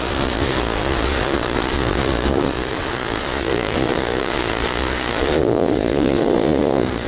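Wind buffeting the microphone over the steady wash of surf, with a louder surge about three-quarters of the way through.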